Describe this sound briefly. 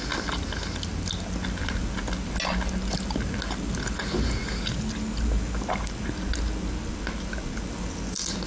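Close-up chewing and wet mouth sounds of someone eating fresh strawberries dipped in melted chocolate, with lip smacks and scattered short clicks.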